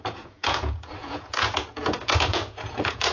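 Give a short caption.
Countertop laminate being scored with a knife and pried off the plywood.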